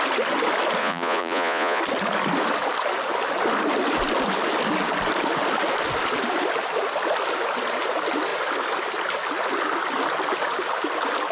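Shallow river flowing steadily: an even wash of moving water, with a couple of faint clicks.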